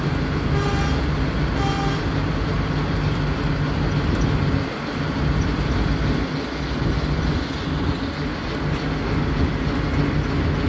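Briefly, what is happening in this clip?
Heavy machine's diesel engine running steadily.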